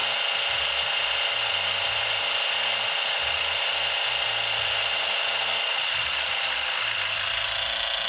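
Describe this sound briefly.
Milling machine spindle driving a carbide end mill through a light cleanup cut on steel. It is a steady, even machining sound with a high-pitched whine.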